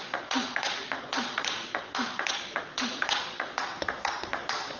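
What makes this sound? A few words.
table tennis ball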